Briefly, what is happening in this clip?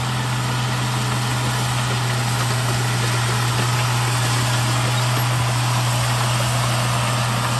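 Heavy earthmoving machine's diesel engine running steadily with a deep drone.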